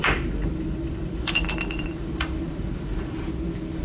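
Billiard shot: two sharp clicks of cue and ball at the start, the second the loudest, then a quick run of ball clicks with a brief ringing about a second and a half later.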